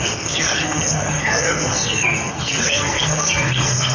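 Steady chorus of crickets or similar insects, with birds calling in short notes that slide downward, several a second.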